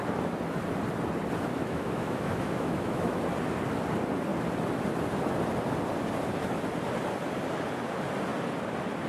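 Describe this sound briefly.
Steady rush of wind on the microphone and water streaming past a moving motorboat, with the boat's engine droning low underneath.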